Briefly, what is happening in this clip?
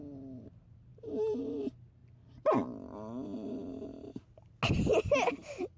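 A dog whining and "talking" in a string of drawn-out, wavering pitched whines.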